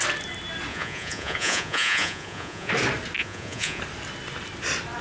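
Close-up eating sounds: a string of short clicks and smacks, mouth noises of chewing by hand mixed with a spoon tapping a small ceramic bowl of gravy.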